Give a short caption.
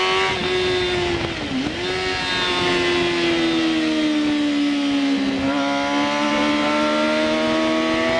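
Yamaha R6's inline-four engine at racing speed on track, its pitch rising and falling with throttle and corners.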